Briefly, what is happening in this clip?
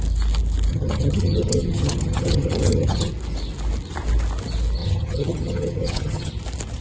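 Goat kid biting and chewing crisp Swiss chard stalks, a run of small crunching clicks, while doves coo repeatedly in the background.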